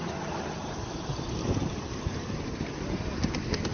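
Miniature railway train running, heard from on board: a steady rumble from the train on the track, with a few sharp clicks near the end.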